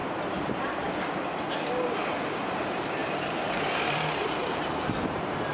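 Busy city street ambience: a steady wash of traffic noise with passers-by talking in the background and a few faint clicks.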